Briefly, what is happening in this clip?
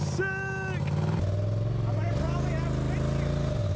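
Turbocharged Polaris RZR side-by-side engine working at low revs as it crawls over a rock ledge, the revs changing a few times. Short voice calls come and go over it.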